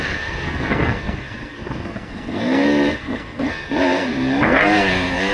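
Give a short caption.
Dirt bike engine revving hard and falling back over and over as it is ridden around a motocross track, pitch climbing on each run and dropping off into the turns.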